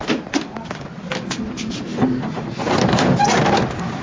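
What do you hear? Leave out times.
Footsteps in sandals going down stairs, a run of irregular slapping clicks.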